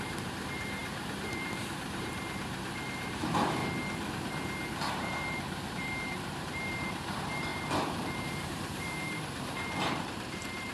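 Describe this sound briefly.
A heavy-vehicle warning beeper sounds at a steady, even rate over diesel engines running. A few sharp metal clanks come through.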